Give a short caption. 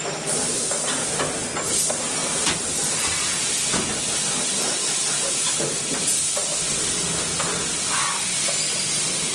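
SYIL V650 vertical machining center at work: a loud steady hiss of coolant spray over a low machine hum, with brief harsher flares of hiss now and then.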